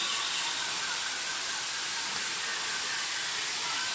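Indistinct chatter of a crowd of visitors, with no clear words, over a steady hiss.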